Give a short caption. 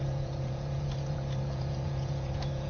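A fishing boat's engine running steadily at low trolling speed, a constant low drone. Scattered light clicks and knocks from gear being handled on deck.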